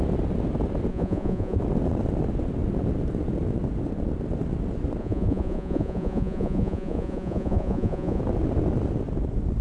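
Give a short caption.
Steady wind rushing and buffeting against the microphone, the airflow of a paraglider in flight.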